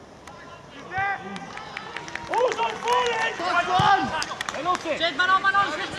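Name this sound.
shouting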